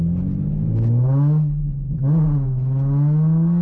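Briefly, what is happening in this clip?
Nissan 350Z's 3.5-litre V6 revving hard through a drift run.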